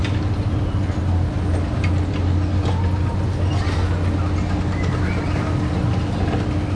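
A steady low mechanical hum with a constant tone, like a running engine or motor, with faint voices and scattered clicks under it.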